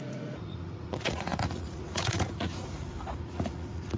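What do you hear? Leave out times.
Cardboard box flaps and styrofoam packing being handled by hand.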